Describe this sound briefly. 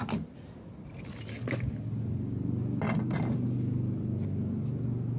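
Metal pots and utensils clink and knock sharply about half a dozen times, scattered irregularly, over a steady low hum.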